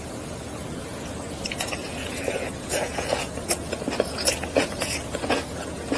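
A metal spoon mixing sticky rice and seasoned spring cabbage in a bowl for bibimbap: faint, irregular clicks, squelches and scrapes of the spoon against the bowl and the wet rice, starting about one and a half seconds in.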